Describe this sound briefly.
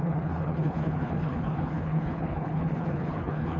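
Steady cabin noise of a Boeing 737-700 in cruise flight: the constant drone of its CFM56-7B turbofan engines, a steady low hum under the rush of air along the fuselage, unchanging throughout.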